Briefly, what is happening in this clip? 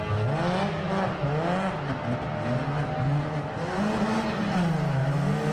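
Citroën C2 rally car engine running hard through a bend.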